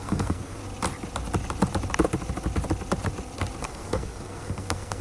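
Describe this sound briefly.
Computer keyboard being typed on.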